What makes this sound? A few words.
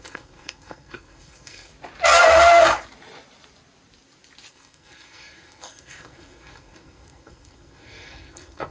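putty mixing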